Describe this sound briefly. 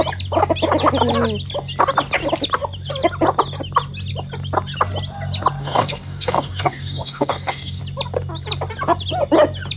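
Chickens clucking, a mixed flock of roosters and hens calling in many short clucks throughout.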